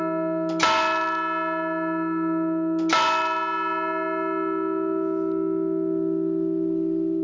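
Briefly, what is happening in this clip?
Church bells of a four-bell peal, three of them Baroque bronze bells cast in 1788, ringing.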